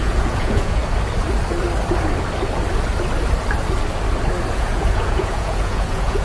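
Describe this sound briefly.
Steady rushing noise that sounds like flowing water.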